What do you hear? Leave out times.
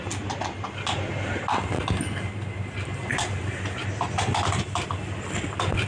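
Irregular light clicks and taps of metal fan parts and pliers being handled while a pin is fitted into a ceiling fan's downrod joint.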